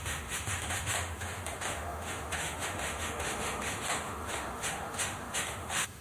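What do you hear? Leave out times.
Paintbrush dabbing and scrubbing paint onto a stretched canvas on an easel.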